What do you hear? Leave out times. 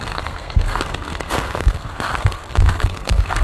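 Light rain pattering, a dense irregular crackle of drops, with occasional low rumbles.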